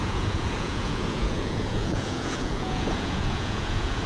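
Creek water rushing over stepped rock ledges in small cascades, a steady even rush.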